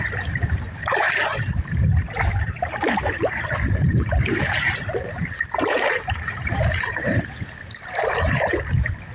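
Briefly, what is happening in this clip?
Feet wading through shallow seawater.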